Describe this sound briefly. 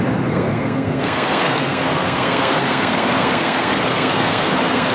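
Electric motor and propeller of a ParkZone Spitfire RC model plane running steadily in flight under heavy rushing wind noise, heard from the plane's onboard camera.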